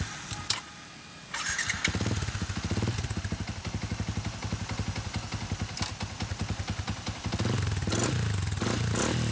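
A big-bore (62) Yamaha Exciter 150 motorcycle engine on its stock exhaust starts about one and a half seconds in after a few clicks, idles with a pulsing beat, then is blipped in short light revs near the end. The pod air filter's intake noise is louder than the exhaust.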